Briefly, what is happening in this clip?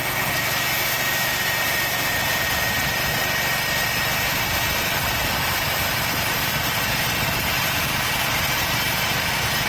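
1969 Ford 140 garden tractor running with its mower deck engaged, mulching dry leaves: a steady engine drone with the blades chopping through the leaves.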